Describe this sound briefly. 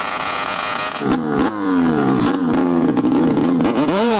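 Racing longtail boat engines running at high revs.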